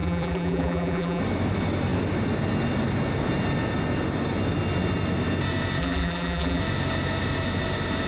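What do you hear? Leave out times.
CH-53E Super Stallion helicopters running on the flight line: a loud, steady noise of rotors and turbine engines.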